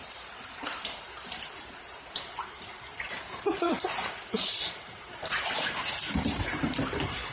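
Water splashing and sloshing in a plastic kiddie pool as a dog paws and wades in it, in irregular splashes that get heavier in the second half.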